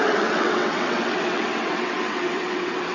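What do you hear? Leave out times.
A heavy truck's diesel engine runs and pulls uphill.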